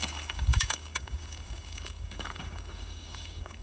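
Unloading an AK-pattern carbine: one sharp metallic click from the action a little under a second in, then a few fainter clicks, over a low steady rumble.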